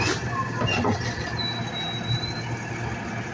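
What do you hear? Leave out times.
Automated side-loader garbage truck running at the curb while its hydraulic arm dumps a cart and lowers it back down.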